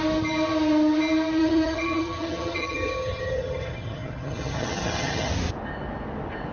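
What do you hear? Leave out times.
A passenger train pulling into the station.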